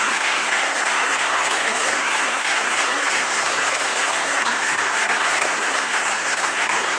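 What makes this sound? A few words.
applause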